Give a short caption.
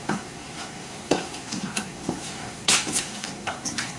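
Basketball at about 8 PSI bouncing on a concrete floor.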